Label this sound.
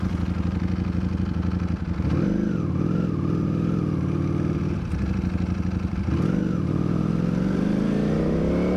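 motorcycle engine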